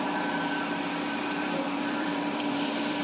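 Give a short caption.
Automatic tunnel car wash heard from inside the car: water spraying against the car while the wash machinery's motors and pumps hum steadily.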